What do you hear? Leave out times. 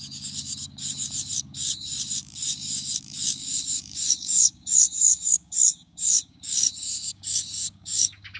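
Nestlings begging in the nest.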